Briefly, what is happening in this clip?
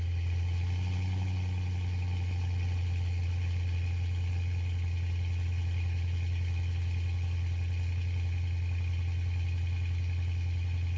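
2016 Audi RS7's twin-turbo V8 starting from cold, heard at the exhaust tip: a brief crank.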